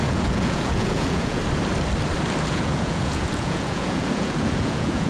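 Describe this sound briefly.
Sea surf washing against a rocky shoreline as a steady rush.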